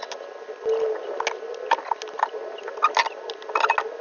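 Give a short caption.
Scattered light clicks and taps of a soldering iron tip and fingers against a circuit board and LED leads while the through-hole pads are heated to seat a new LED, over a faint steady hum.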